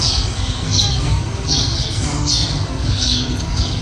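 A small bird chirping repeatedly outdoors: short high chirps every half second to a second, often in pairs, over a steady low rumble.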